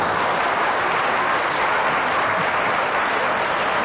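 Studio audience applauding, a steady sustained wash of clapping.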